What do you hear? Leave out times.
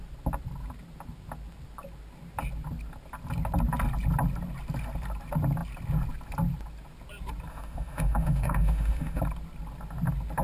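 Irregular low thumps and knocks on a plastic sit-on kayak as water slaps the hull and a large fish is handled aboard and over the side.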